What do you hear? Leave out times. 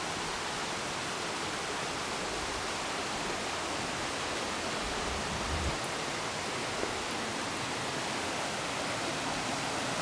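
Steady rush of water from a waterfall and a mountain stream tumbling over rocks.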